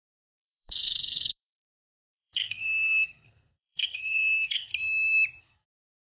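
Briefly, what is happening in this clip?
Ashy tailorbird singing.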